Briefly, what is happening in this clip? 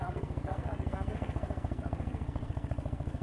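Motorcycle engine running steadily while being ridden, its exhaust giving a rapid, even beat.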